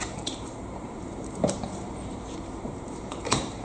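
Magic: The Gathering trading cards being handled and flipped through, giving a few light clicks and snaps, the clearest about halfway through and again near the end.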